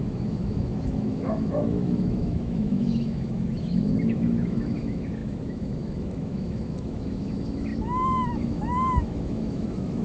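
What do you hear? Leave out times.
A steady low rumble, like an engine running.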